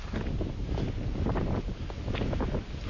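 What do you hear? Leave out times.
Strong, gusty wind buffeting the microphone in a continuous low rumble, with the irregular scuff of footsteps on a dirt trail.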